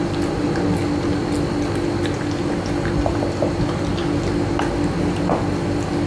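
Siberian husky puppy nosing and licking at treat crumbs on carpet: small wet mouth clicks over a steady low hum, with two sharper clicks near the end.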